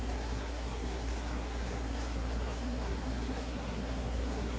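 Interior noise of a Solbus SM18 city bus under way: the steady drone of its Cummins ISL8.9 six-cylinder diesel and Voith automatic driveline, with a constant hum and an even hiss from the tyres on a soaking wet road.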